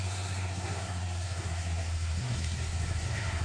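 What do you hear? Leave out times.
GM G22CU diesel-electric locomotive approaching and passing, the low drone of its two-stroke diesel engine growing louder.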